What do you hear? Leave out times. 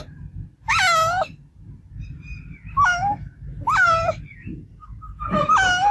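A domestic cat meowing loudly and repeatedly.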